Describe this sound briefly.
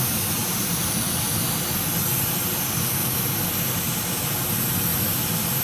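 Hot air rework station blowing a steady, even rush of air onto a large Wi-Fi module, heating it to melt the solder so the chip can be lifted off.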